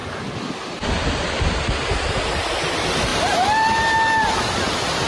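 Steady rushing roar of the Jogini waterfall crashing down a rock face onto boulders, growing louder and fuller about a second in. About three and a half seconds in, a short high-pitched call rises over the water and holds for about a second.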